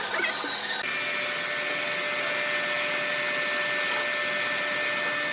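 Steady hum of an electric motor running, with a constant whine, setting in abruptly about a second in; before it, a few short scraping strokes, and a light tap near the end.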